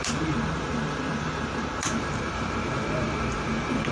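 Ultrasonic humidifier running with its water churning: a steady hiss, with sharp clicks about a quarter second in, about two seconds in, and two close together near the end.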